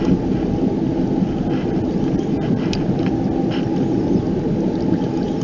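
Boat's outboard motor idling steadily, a low even rumble with wind on the microphone, and a few faint clicks about halfway through.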